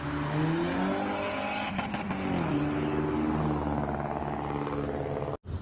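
A car engine accelerating hard, its pitch climbing, dropping at a gearshift about one and a half seconds in, then climbing again. The sound breaks off for an instant near the end.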